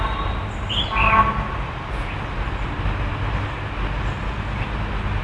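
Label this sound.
traffic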